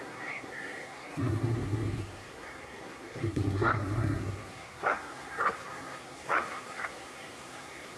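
A dog growling twice, each growl about a second long, while gripping a helper's protection sleeve. This is followed by four short, sharp sounds.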